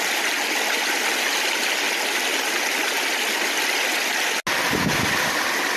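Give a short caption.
Mountain creek water rushing over rocks, a steady rush of noise.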